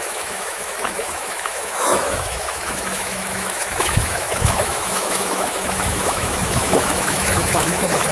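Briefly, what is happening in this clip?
Shallow rocky stream flowing, a steady rush of water throughout.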